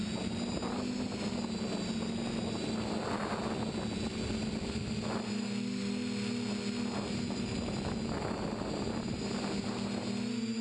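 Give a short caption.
TBS Discovery quadcopter's electric motors and propellers whining steadily in flight, the pitch shifting with throttle.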